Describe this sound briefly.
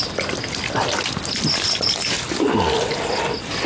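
Crickets chirping in short pulsed trills, over small splashes and drips of water from hands working in a basin.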